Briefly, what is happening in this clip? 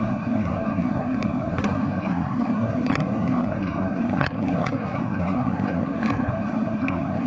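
Steady low rumble of wind and road noise picked up by a camera riding on a bicycle on a wet street in the rain, with a few sharp ticks.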